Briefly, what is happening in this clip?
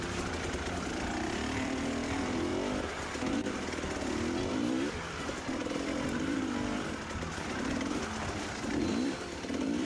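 Honda CRF dirt bike's single-cylinder four-stroke engine ridden hard on a trail, its pitch rising and falling again and again as the throttle is opened and closed.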